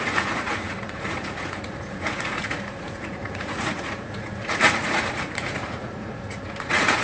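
A clear plastic bag of dried hibiscus flowers crinkling in four short bursts, about two seconds apart, as it is handled and flowers are pinched out of it.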